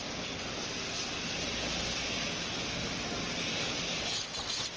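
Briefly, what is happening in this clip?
Imatec ITG through-feed surface grinder running in production, a steady broad rushing hiss of the grinding wheels working the parts.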